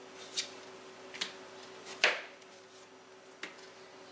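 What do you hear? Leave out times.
Chef's knife chopping boiled russet potatoes into chunks, the blade knocking down through the potato onto a silicone cutting mat. Five sharp knocks at uneven intervals, the first and fourth the loudest, over a faint steady hum.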